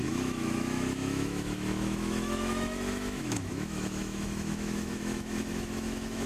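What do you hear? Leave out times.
Honda VFR800's V4 engine pulling the bike along, its revs rising and falling through the bends.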